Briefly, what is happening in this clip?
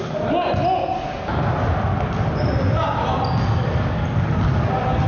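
A basketball bouncing on a hardwood gym floor during a pickup game, with players' voices echoing around the large hall.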